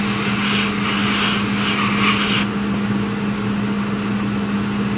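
Airbrush spraying paint in two stretches of hiss: one lasting nearly three seconds, then a pause, then another starting near the end. A steady low hum runs underneath.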